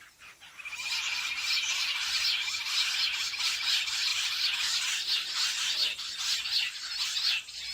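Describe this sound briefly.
Jungle bush quail calling.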